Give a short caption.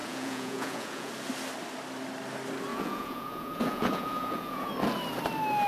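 Twin outboard engines hum steadily under rushing, choppy canal water.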